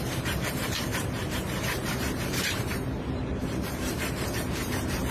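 A steady low machine hum, with rubbing and two sharp clicks from hands working a kitten out of a black pipe.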